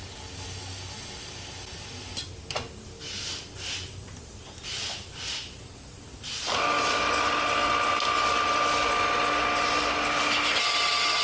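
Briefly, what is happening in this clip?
Rottler cylinder boring bar cutting a bore in a V8 engine block. A few faint clicks come first.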